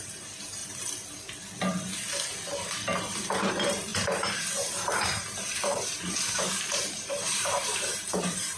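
Wooden spatula stirring and scraping around a coated wok of onions and bay leaves frying in oil. Short, irregular scrapes and soft knocks against the pan begin about one and a half seconds in and go on until the end.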